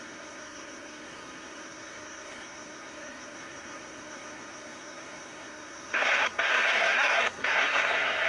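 Tri-Rail BL36PH diesel locomotive idling with a steady hum. About six seconds in, a much louder harsh noise starts suddenly, breaks off twice for a moment, then carries on.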